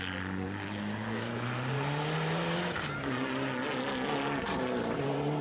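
Mitsubishi Lancer Evolution rally car's turbocharged four-cylinder engine revving hard under acceleration, its pitch rising, dropping sharply about three seconds in, then climbing again and holding.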